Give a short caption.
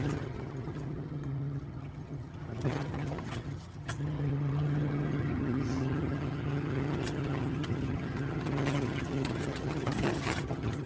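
Mitsubishi Pajero's 2.5-litre diesel engine heard from inside the cabin while driving a rough snowy trail, its note rising and falling, with scattered knocks and rattles from the body over bumps.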